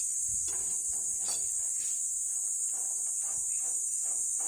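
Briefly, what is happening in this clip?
A steady high-pitched insect buzz, like cicadas, runs underneath.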